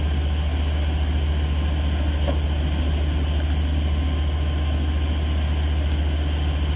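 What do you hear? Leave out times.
Fishing vessel's engine droning steadily, a loud low hum that does not change.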